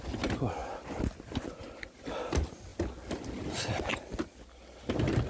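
Footsteps on a concrete floor and the handling of white fabric carry bags: irregular rustling with scattered knocks, the sharpest about a second in.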